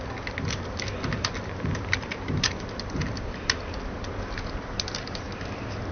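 Irregular light clicks and ticks over a steady low rumble: handling noise as the potted plant is held close to the phone.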